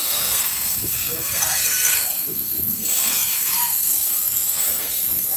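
Freight train of empty coal cars rolling past: the steady noise of steel wheels running on the rails.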